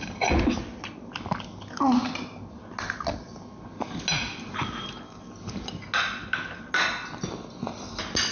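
Children chewing and biting into fried battered food, with short sharp clicks of a metal spoon against a plate and bowl, the loudest about four seconds in.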